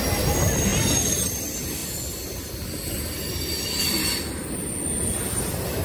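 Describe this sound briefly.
Freight cars of a CSX train rolling past close by, steel wheels rumbling steadily on the rails, with faint high-pitched wheel squeal coming and going.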